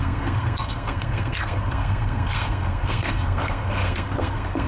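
Eating sounds: wooden chopsticks clicking against a ceramic bowl, with mouth sounds of taking in and chewing food, a scatter of small clicks and smacks.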